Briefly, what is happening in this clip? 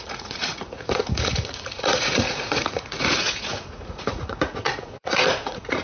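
A cardboard blaster box of trading cards being torn open by hand, with plastic wrapping crinkling.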